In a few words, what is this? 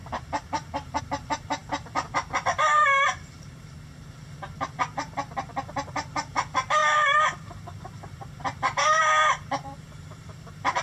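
chicken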